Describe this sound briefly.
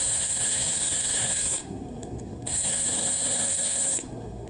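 Cordless DeWalt drill boring pilot holes into the trunk of a young peach tree, its motor giving a steady high whine.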